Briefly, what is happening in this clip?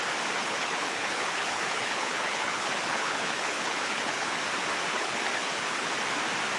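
Steady rushing noise of running water, an even hiss with no distinct calls or tones.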